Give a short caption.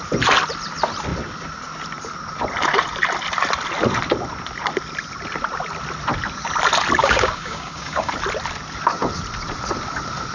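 Water splashing beside a kayak as a hooked catfish is reeled to the side and lifted out by hand.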